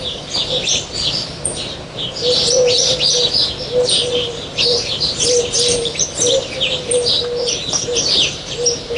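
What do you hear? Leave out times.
Many small birds chirping and twittering densely and without pause.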